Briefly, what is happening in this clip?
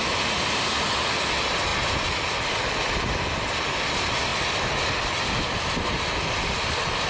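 Coleman Fyrestorm gas stove being lit: a light gas hiss.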